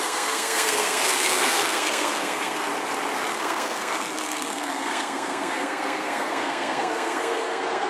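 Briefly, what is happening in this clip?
A pack of late model stock cars racing, their V8 engines held at high revs, the pitch sweeping down as the cars go past.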